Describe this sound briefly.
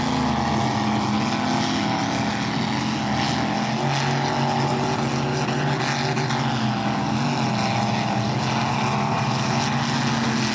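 Mud-bogging vehicle's engine running hard at high revs, its pitch rising and falling over and over as the throttle is worked.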